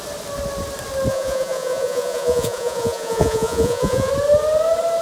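Whelen outdoor warning siren sounding its wail tone: one steady pitched tone with overtones that slowly falls, climbs back up about five seconds in, and begins to fall again. A few low rumbling knocks sit under it in the first half.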